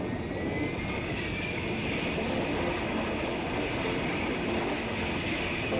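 F-35B's F135 jet engine and shaft-driven lift fan running at vertical-takeoff power: a loud, steady rushing noise with a high whine wavering slightly on top, as the jet lifts straight off the ground.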